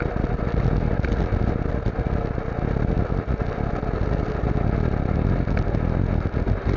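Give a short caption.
Motorcycle engine running steadily at highway speed.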